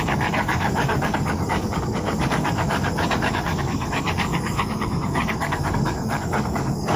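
Handheld butane torch flame hissing as it is swept over wet acrylic paint to pop air bubbles, with a fast, even flutter. It stops shortly before the end.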